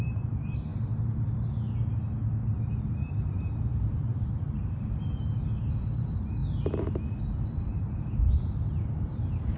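Outdoor ambience: birds chirping repeatedly, with short notes and some falling calls, over a steady low rumble. A sharp click comes about seven seconds in and a dull thump shortly after.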